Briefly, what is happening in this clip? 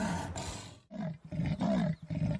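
A lion roaring.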